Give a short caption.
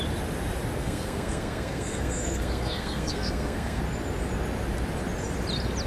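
River water flowing steadily over a cobble bed, an even, constant rush. Small birds chirp and sing in short, high calls on and off throughout.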